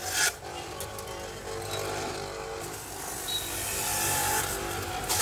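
Electric stainless-steel juicer running with a steady motor hum while green vegetables are pushed into its feed chute. There are a few brief knocks, and a hissing rush near the end.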